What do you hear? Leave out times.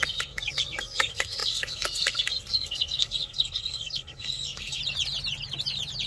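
A brood of baby chicks peeping continuously, many high, short peeps overlapping.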